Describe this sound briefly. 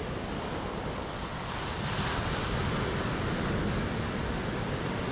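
Surf washing onto a sandy shore: broken waves rush up the beach and spread as foam.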